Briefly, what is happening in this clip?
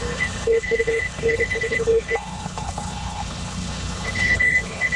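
Morse code (CW) signals from an amateur radio receiver: several stations keying beeps at different pitches at once, in dots and dashes of varying length, over a steady low hum.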